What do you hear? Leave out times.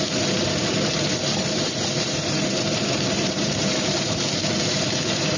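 Slices of Chinese radish cake sizzling steadily as they fry in a nonstick pan, with a steady motor hum underneath.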